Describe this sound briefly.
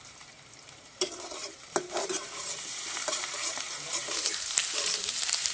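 Sliced red onions sizzling in oil in a metal kadai, with a metal spatula scraping and stirring them against the pan in repeated strokes.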